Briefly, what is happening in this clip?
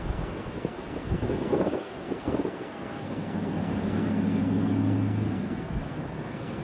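Boeing 767-300 freighter's jet engines on final approach.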